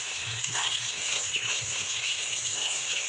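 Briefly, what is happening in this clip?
Chopped onions frying in hot oil in an aluminium pressure cooker.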